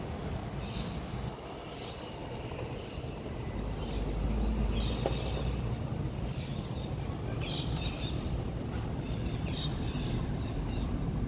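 Outdoor background noise: a steady low rumble that swells for a couple of seconds near the middle, with short faint bird chirps scattered throughout.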